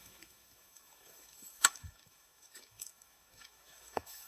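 Camera and tripod handling: a sharp click, a soft knock just after it, and a second click about two seconds later.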